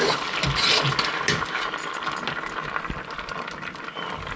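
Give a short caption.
A spoon stirring thick hoisin sauce in a stainless steel skillet, scraping and clicking against the pan.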